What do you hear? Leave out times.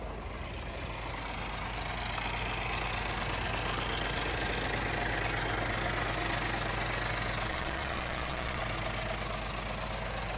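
Scania R450 truck's 13-litre straight-six diesel engine idling steadily, a low even hum heard from beside the chassis.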